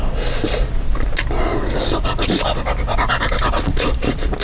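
Close-miked eating of a steamed soup dumpling: wet chewing and mouth clicks, with breathing in and out through the mouth between bites.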